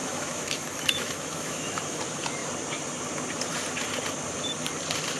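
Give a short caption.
Steady outdoor background noise, with a few faint clicks scattered through it.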